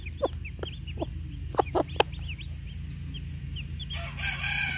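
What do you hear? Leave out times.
Hmong chicken chicks peeping continually with short rising chirps while the hen gives short, low clucks.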